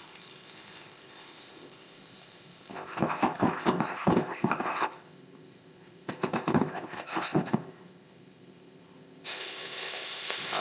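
Clattering knocks of a pan and utensils. About nine seconds in, a sudden, steady sizzle starts as blanched cicada nymphs hit hot olive oil and butter in a frying pan.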